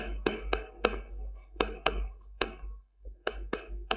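Marker pen writing on a board: a run of short, irregular taps and strokes, each pen stroke a brief sharp click, fairly faint.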